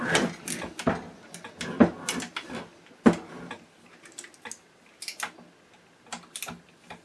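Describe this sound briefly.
Ratchet handle on an extension and bit working a stuck screw in the bottom mechanism of a 1914 Singer 127 sewing machine.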